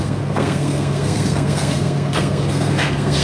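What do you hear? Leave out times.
Indesit IDC8T3 condenser tumble dryer running with a steady low motor hum, and irregular knocks and clinks from the load tumbling in the drum.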